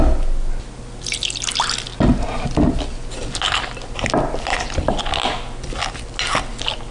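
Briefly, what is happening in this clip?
Potato starch and water being stirred in a glass mixing bowl.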